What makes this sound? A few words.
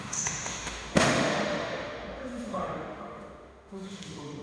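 sparring hits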